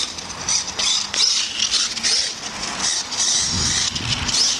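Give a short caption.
HPI Savage Flux RC monster truck's brushless electric motor and drivetrain whining on a 6S LiPo pack, the high-pitched whine rising and falling in pitch over and over as the truck speeds up and slows.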